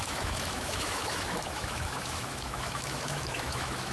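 Seawater sloshing and lapping among breakwater rocks, with a faint low steady hum underneath.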